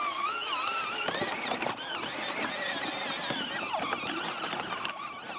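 Battery-powered ride-on toy tractor driving over rough ground. Its electric motor and gearbox whine, the pitch wavering as the load changes, over a crackle of tyres on dry leaves and dirt.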